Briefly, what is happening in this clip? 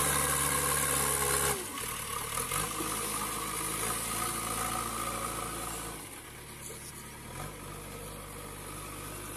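Engine running with a steady hum.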